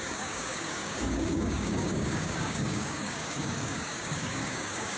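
Heavy rain pouring steadily, with a low rumble of thunder that starts about a second in and dies away over the next few seconds.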